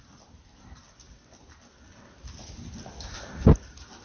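Horse walking on the soft sand footing of an indoor arena: faint, muffled hoof thuds in the second half, then one sharp, loud thump near the end.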